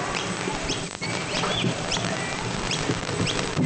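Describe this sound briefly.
A dog barking now and then.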